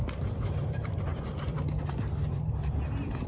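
Mustang walking on dirt, its hooves giving soft scattered footfalls over a steady low rumble.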